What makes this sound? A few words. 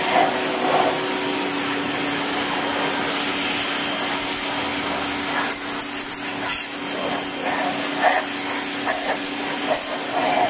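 pressure washer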